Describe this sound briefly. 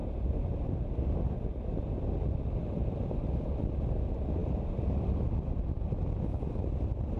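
Wind buffeting the microphone over the engine of a Honda NC700X motorcycle, a 670 cc parallel twin, while riding.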